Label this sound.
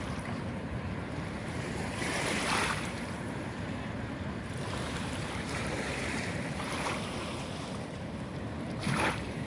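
lake waves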